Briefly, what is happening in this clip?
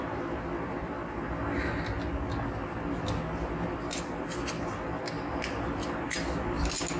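A small plastic part being trimmed with a blade, making short, sharp snipping clicks.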